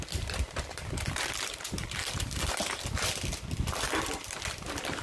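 Crinkling and rustling of a rolled diamond-painting canvas and its plastic protective film being handled and unrolled, in irregular crackly bursts.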